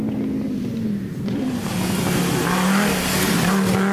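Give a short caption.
Turbocharged inline five-cylinder engines of Audi Quattro rally cars at full throttle, the pitch climbing and dropping again and again as they accelerate through the gears and lift off. Several separate passes follow one another with sudden changes in sound between them.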